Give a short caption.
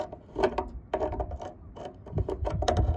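Steel pliers gripping, clicking and scraping on the metal terminal screws and bolts of a hot water system's heating element: a long run of irregular sharp clicks over a low rumble.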